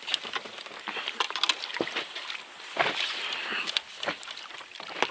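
Water lapping and splashing at the side of an inflatable boat, with a few short sharp splashes as a small bream is drawn into a landing net.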